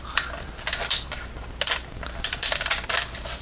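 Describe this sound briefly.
Scissors cutting around a thin plastic water bottle along its ribs.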